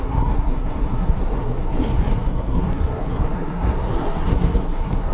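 Bajaj Dominar 400 motorcycle's single-cylinder engine running steadily on the move, mixed with a steady rush of wind and road noise.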